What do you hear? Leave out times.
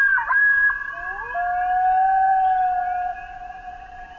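Common loons wailing: several long, overlapping calls at different pitches, each sliding up into a held note.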